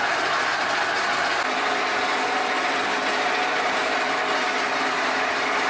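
A loud, steady mechanical running noise with a faint constant hum, such as a motor or engine under way.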